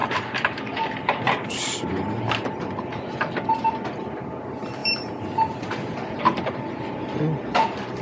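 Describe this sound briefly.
Shopping cart rattling as it is pushed, a run of irregular clicks and clatters from its wheels and frame, over a steady faint hum.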